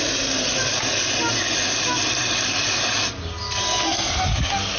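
Water spraying from a garden hose spray nozzle into a metal trough of water around glass jars: a steady hiss that breaks off briefly a little past three seconds in, then starts again.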